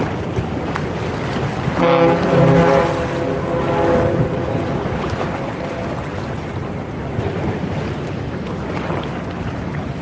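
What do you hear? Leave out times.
Steady harbourside wind and water noise on an outdoor microphone.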